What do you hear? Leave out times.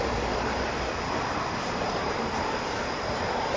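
Rustling and handling noise as plastic produce bags are picked up and packed into a larger plastic bag.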